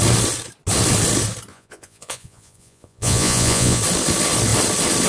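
Sewing machine stitching in three runs: two short runs in the first two seconds, then a longer steady run from about three seconds in.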